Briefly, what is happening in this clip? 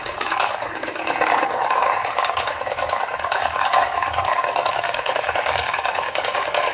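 Wilesco D3 toy live steam engine running under steam, its small brass cylinder giving a quick, even, faint chuffing over a light hiss of steam.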